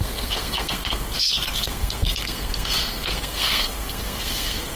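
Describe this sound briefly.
Light handling noise: scattered small clicks and short scratchy rustles, irregular throughout, as a sketchbook page and the phone camera are moved about.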